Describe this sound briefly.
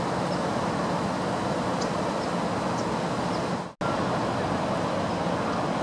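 Steady background rumble of distant road traffic, with a few faint high ticks.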